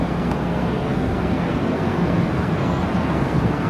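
Distant Boeing 737-800 jet on landing approach, its CFM56-7B turbofans heard as a steady low rumble, with wind noise on the microphone.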